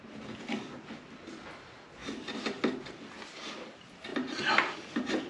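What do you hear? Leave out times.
Hands working electrical cable cores into small plastic inline splice connectors.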